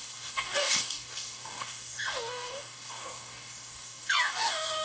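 Cavachon puppy whining and yowling with excitement: a short call about a second in, a longer falling whine a little after two seconds, and a louder, wavering one near the end.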